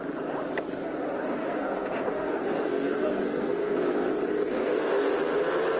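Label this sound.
speedway motorcycle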